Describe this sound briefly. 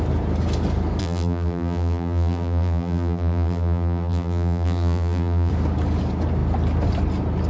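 A person biting into and chewing a mouthful of burrito, with small wet clicks from the mouth over a steady low hum.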